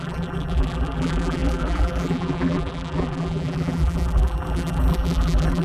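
Traffic and road noise recorded from a moving vehicle: a steady, loud low rumble of engines and tyres, with a few short knocks.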